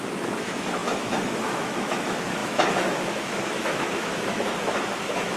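Floodwater being forced up through floor drain vents, a steady rushing, bubbling noise, with one brief knock about three seconds in.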